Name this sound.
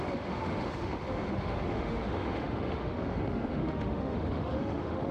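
train coaches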